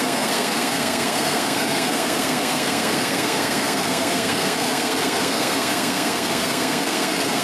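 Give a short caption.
Automatic rollover car wash machine: regular mechanical ticking with a steady whine.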